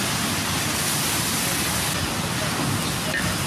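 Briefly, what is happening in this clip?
Steady hiss of shrimp frying in oil in an aluminium wok as shredded bamboo shoots are tipped in.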